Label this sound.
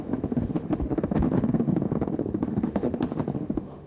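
explosion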